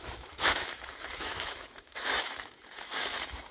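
Footsteps crunching through a thick layer of dry fallen leaves, about one step a second.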